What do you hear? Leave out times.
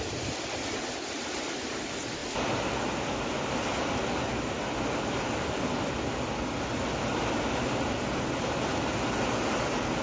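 Typhoon wind and rain.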